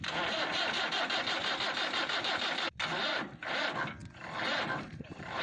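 Massey Ferguson 385 tractor's diesel engine running loud under throttle. The engine sound drops briefly a few times in the second half.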